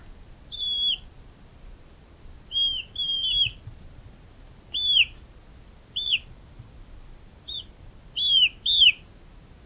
Two baby chickens gently peeping